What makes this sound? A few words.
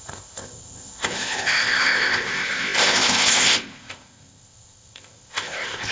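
impact wrench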